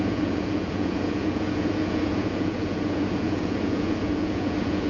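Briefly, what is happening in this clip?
Steady mechanical drone of machinery running on an airfield flight line, with one constant low tone, plus wind on the microphone.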